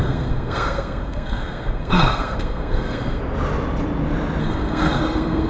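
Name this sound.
breathing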